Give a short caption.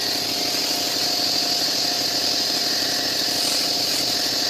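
Pressure washer running steadily, its high-pressure water jet hissing against a truck cab over the even drone of the machine.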